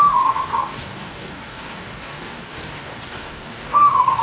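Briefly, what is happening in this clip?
Zebra dove (perkutut) singing.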